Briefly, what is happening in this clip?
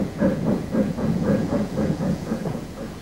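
Steam train hauled by an LBSC A1X Terrier tank engine passing close by.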